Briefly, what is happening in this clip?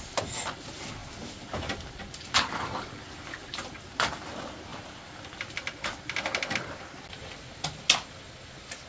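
Irregular light knocks, taps and rustles of a split-bamboo slat floor as a baby sits and crawls on it, some knocks louder and sharper than others.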